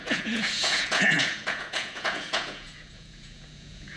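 Brief laughter that dies away about two and a half seconds in, leaving quiet room tone.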